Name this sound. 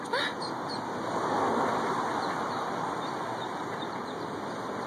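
car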